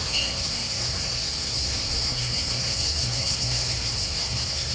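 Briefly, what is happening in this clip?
Summer countryside ambience: a steady high-pitched insect chirring, with a bird calling in three runs of about six to eight quick repeated notes.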